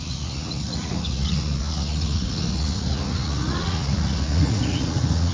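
Low, steady engine rumble with a faint hum that grows louder toward the end, with faint, scattered high chirps from birds above it.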